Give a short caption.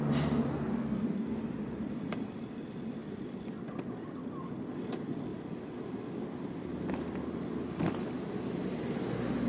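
Steady road and wind rumble from riding a bicycle through city streets.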